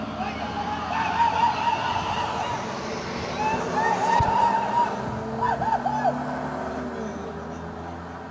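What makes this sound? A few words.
pickup truck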